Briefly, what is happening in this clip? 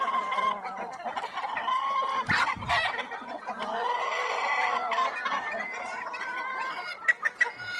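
Gamefowl chickens clucking and calling, with many calls overlapping.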